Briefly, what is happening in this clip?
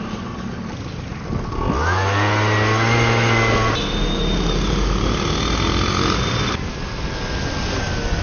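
Motorcycle engine accelerating through the gears, its pitch rising and dropping back at each shift, over road and wind rumble.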